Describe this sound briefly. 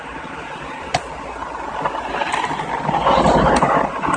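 Lock picking in a Mul-T-Lock Interactive cylinder.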